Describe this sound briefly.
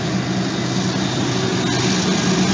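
Two GE diesel-electric freight locomotives, a CSX ES44AC leading an AC44CW, approach and pass close by. Their engines run with a steady low drone over the rumble of the train, growing steadily louder as the units come alongside.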